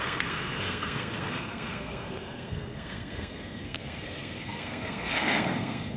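The fuse of a coloured smoke bomb catches from a lighter and then hisses steadily as it burns, with a sharp click just after it catches. The hiss swells briefly about five and a half seconds in as the top of the bomb flares.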